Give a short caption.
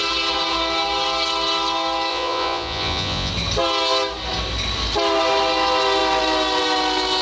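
Union Pacific DD40X diesel locomotive passing at speed and blowing its air horn in the grade-crossing signal.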